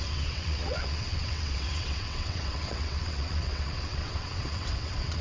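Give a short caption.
Outdoor ambience.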